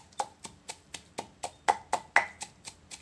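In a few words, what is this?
mortar and pestle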